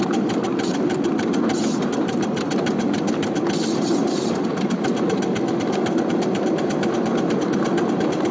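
Miniature 1½-inch-scale live-steam locomotive running along 7½-inch-gauge track: a fast, even beat of exhaust chuffs over a steady rumble, with short spells of hiss.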